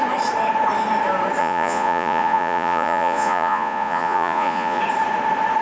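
Interior running noise of a Sapporo Namboku Line 5000 series rubber-tyred subway car under way between stations, with a steady high-pitched tone that holds one pitch over the running noise.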